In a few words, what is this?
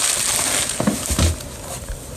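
plastic bag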